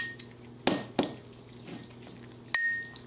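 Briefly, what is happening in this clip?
A Pembroke Welsh Corgi licking out its empty ceramic dog bowl on a tile floor. Scattered knocks and clicks as its muzzle pushes the bowl, and the bowl gives four short clinking rings.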